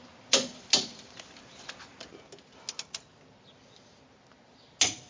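Click-type torque wrench on the rear strut-to-knuckle nuts, giving two pairs of sharp metallic clicks, one pair about half a second in and one near the end, with faint ticks between. The clicks signal that each nut has reached its set torque.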